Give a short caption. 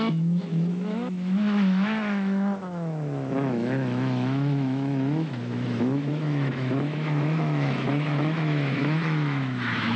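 Rally car engines driven hard on a loose dirt special stage. They hold high revs.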